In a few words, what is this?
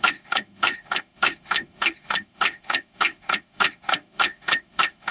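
ticking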